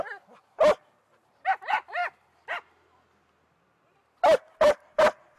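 Elkhound barking: a few sharp single barks, some higher yelping yips about one and a half seconds in, then after a short pause a quick, even run of barks, about two and a half a second, near the end.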